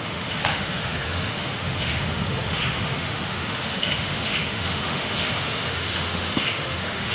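Steady rain falling on a wet paved courtyard, with short high budgerigar chirps about once a second.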